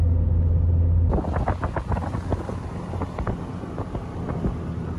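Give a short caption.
Cabin noise of a 2020 Hyundai Veloster Turbo on the move: a steady low rumble of tyres and engine, with small knocks and rattles.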